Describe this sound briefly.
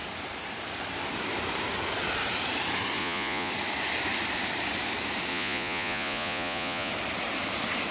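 Small waterfall cascading over rock slabs into a pool.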